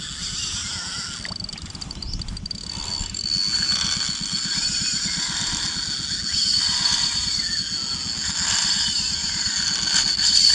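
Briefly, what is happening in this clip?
A small engine running steadily.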